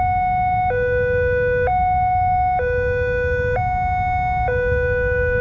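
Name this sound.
crossing alarm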